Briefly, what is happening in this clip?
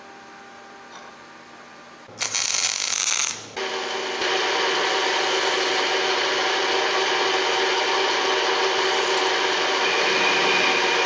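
Machine-shop sounds in quick succession: a metal lathe drilling, a run of sharp clicks and taps.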